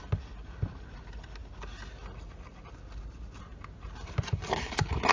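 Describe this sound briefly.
Patterned designer paper rustling and crackling as a small folded paper box is handled and pressed into shape by hand.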